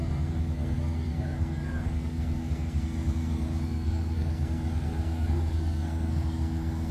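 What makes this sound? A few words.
fountain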